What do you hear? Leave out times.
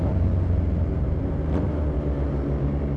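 Motorcycle engine running under way at road speed, heard from the rider's seat with wind noise, the engine note holding steady with small changes in pitch.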